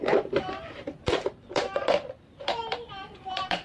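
Thin clear plastic food container and lid being handled and pried open, giving several sharp plastic clicks and snaps.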